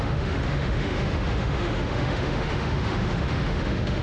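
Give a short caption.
Space Shuttle Main Engine (RS-25 hydrogen-oxygen rocket engine) firing at steady thrust in a static test: a loud, unbroken rumble heaviest in the bass, at a constant level throughout.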